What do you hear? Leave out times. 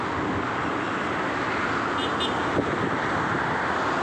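Steady roadside traffic noise, with wind on the microphone.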